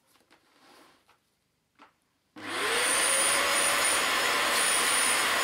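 Vax Dual Power Pro carpet washer's suction motor switched on about two seconds in, its whine rising quickly and then running loud and steady with a high whistle, drawing air through the freshly attached hose. Before it, a few light clicks of the hose being handled.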